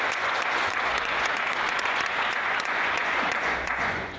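Audience applauding, dense clapping with sharp individual claps standing out; it dies away near the end.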